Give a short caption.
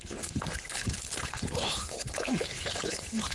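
Water sloshing and splashing in quick, irregular strokes, as hands work in the water while fishing by hand.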